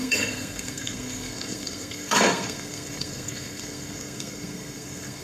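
Chopped ginger, garlic and green chilli sizzling in oil on a flat tawa, with a few light spatula clicks near the start and one louder metal clatter of the spatula about two and a half seconds in.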